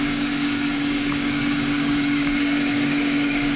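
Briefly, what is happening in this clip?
Floppy disk drive on a BBC Micro spinning the disk, a steady motor hum with hiss, while it tries and fails to read a disk formatted under the Opus filing system.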